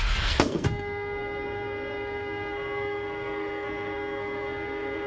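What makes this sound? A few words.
car horn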